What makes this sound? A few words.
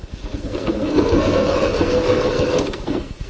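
sewing machine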